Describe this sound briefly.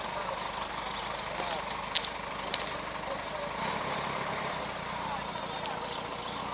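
Onlookers talking over one another, over a steady background of street and traffic noise, with a few short sharp clicks scattered through.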